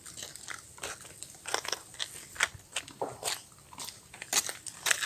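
An animal eating food: irregular sharp crunches and crackles.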